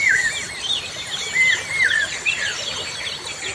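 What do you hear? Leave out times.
Many birds calling, a dense chorus of short, hooked chirps repeated again and again, over a faint steady high-pitched hum.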